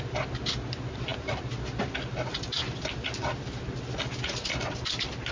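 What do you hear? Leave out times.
Utensils scraping and tapping against a stainless steel mixing bowl as cake batter is spooned into paper cupcake liners in a muffin tin: scattered light clicks and scrapes.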